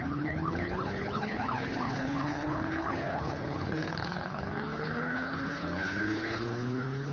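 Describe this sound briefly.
Several motorcycles riding past and accelerating away, their engines rising in pitch one after another.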